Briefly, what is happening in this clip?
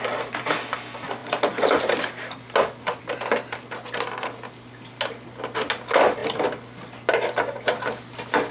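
Plastic back cover of an LCD TV being prised off with a knife along its edge: a series of separate sharp clicks and snaps as the edge clips pop loose, with plastic knocking and rattling between them.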